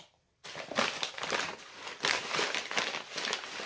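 Plastic packaging and wrapped items crinkling and rustling as hands rummage through a cardboard box, starting about half a second in.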